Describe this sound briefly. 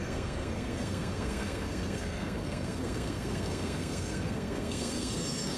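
Freight cars rolling steadily past on a curve: a loud, continuous rumble of steel wheels on rail with clickety-clack, and high-pitched wheel squeal that comes and goes several times as the wheels grind round the bend.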